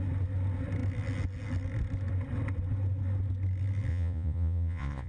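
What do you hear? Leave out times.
Wind buffeting and road rumble on a camera mounted on a racing bicycle moving at about 20–25 mph: a loud, steady low rumble.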